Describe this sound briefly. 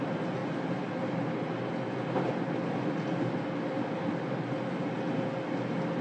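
JR Kyushu 817 series electric train running at a steady speed, heard from inside the motor car: an even rumble of wheels and running gear with a constant hum.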